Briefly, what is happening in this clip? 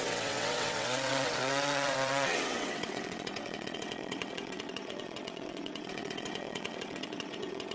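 Chainsaw running and cutting into a tree.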